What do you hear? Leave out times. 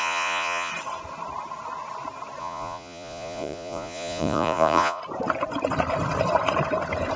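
Heard underwater: a scuba diver's regulator breathing, with exhaled bubbles gurgling in surges over a steady hum.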